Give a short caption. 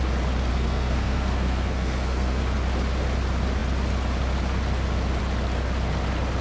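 Steady rush and splash of floodwater thrown up by a truck's wheels as it drives through a flooded street, over a steady low rumble.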